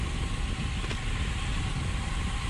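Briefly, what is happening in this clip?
Wind rumbling on the microphone and road noise while riding a bicycle, steady throughout.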